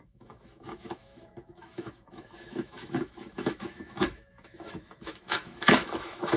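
Scissors cutting through the packing tape on a cardboard shipping box: a run of irregular scratchy clicks and rustles. About five and a half seconds in, the cardboard flaps are pulled open with a few louder scrapes.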